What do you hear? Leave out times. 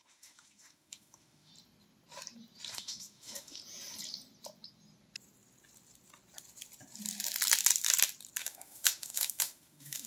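Fresh coriander and green chillies being handled and dropped onto marinated chicken in a banana-leaf-lined clay pot.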